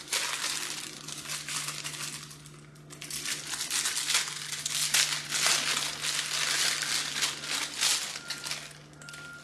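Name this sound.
plastic wrapping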